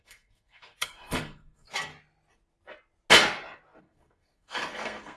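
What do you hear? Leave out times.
A steel exhaust tube, locking clamp pliers and a hammer knocking and clattering on a steel welding table as they are handled and set in place.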